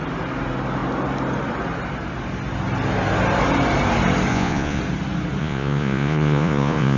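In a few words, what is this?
road traffic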